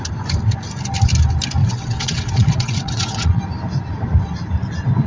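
Inside a car cruising on a freeway: a steady low road and tyre rumble, with a car radio broadcast playing over it.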